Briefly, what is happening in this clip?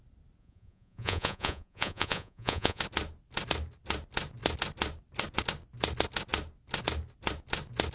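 Typewriter keys clacking in quick runs of strikes.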